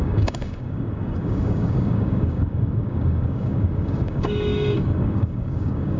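Steady road and engine rumble inside a moving car's cabin, with a single short car horn honk about four seconds in.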